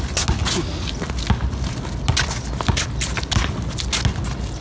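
Basketball bouncing on a concrete court, with players' footsteps: a string of sharp, uneven thuds, a little more than one a second.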